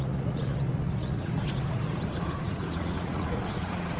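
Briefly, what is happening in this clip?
Harbour ambience: a steady low hum of a boat motor, with birds chirping now and then and faint voices.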